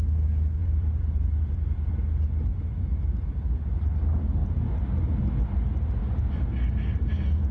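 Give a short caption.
Shinkansen train running at speed, heard from inside the passenger cabin: a steady deep rumble with a faint high whine above it.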